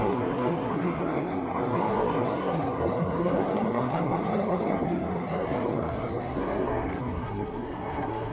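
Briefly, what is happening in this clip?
Formation of KAI T-50 jet trainers, each with a single General Electric F404 turbofan, passing overhead.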